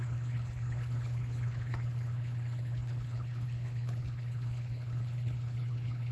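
Heavy rain falling steadily, an even rushing hiss with a few faint tapping clicks, over a constant low hum.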